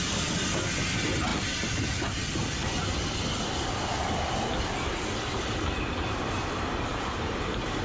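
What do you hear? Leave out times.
Narrow-gauge steam train, a tank locomotive and its coaches, running past close by.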